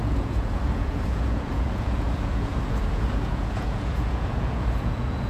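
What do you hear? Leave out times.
Steady road traffic noise: the continuous rumble of cars passing on the road in front of Seoul Station.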